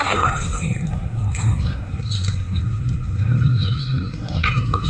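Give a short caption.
Fish splashing at the surface of a pond, a few sharp drip-like splashes among softer water sounds.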